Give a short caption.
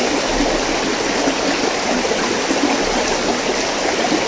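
Shallow mountain stream flowing steadily over rocks and stones, an even rushing and babbling.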